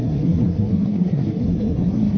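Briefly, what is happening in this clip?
Steady cabin noise of an Airbus A320 airliner in flight, heard from a window seat: engine and airflow noise, an even, low-pitched rush that neither rises nor falls.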